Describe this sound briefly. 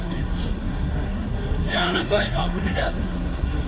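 Steady low rumble of a concrete mixer truck's diesel engine running.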